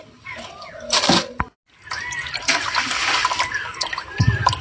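Water splashing and sloshing as pieces of snakehead (shol) fish are rubbed and washed by hand in a steel bowl of water, with small clicks against the bowl; before this starts there is a short noisy burst about a second in.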